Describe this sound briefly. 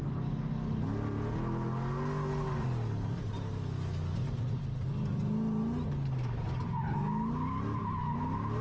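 Drift car at full power: the engine revs hard.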